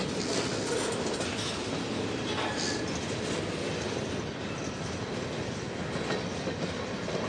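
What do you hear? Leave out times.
Train running on the rails: a steady rumble with scattered clicks of the wheels over rail joints.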